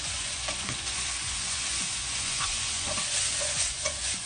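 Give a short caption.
Pork slices and onion frying and sizzling in a pan as they are stirred with chopsticks, with occasional clicks of the chopsticks.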